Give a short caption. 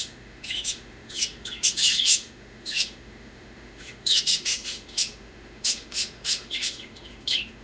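Budgerigars chirping and squawking.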